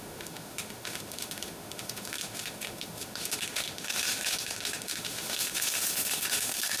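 Crinkling of freeze-dried food packaging handled in the hands: a string of dry crackles that grows louder through the middle and dies away near the end.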